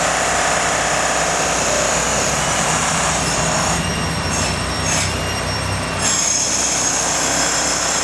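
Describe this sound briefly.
An engine running steadily with a constant low hum. A high-pitched whine on top drops out and returns several times.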